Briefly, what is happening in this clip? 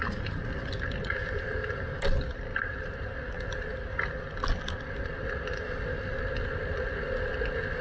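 Bicycle ride noise: a steady hum under scattered clicks and knocks, typical of rattles and bumps while riding.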